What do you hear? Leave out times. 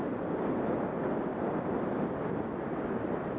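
Steady rush of wind over the camera microphone from the airflow of a fast, low speedflying descent.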